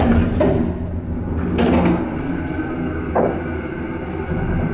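Passenger doors of a Stadler GTW railcar sliding shut: a couple of knocks at the start, the loudest thud about two seconds in as they close fully, and a lighter clunk about three and a half seconds in, over a steady low hum from the railcar.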